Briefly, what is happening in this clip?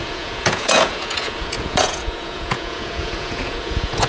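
Several sharp metal clinks and clanks.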